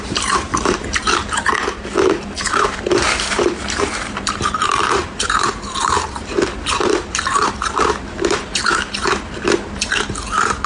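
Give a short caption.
Hard ice cubes being crunched between the teeth, a continuous run of sharp, closely spaced crunches as mouthful after mouthful is chewed.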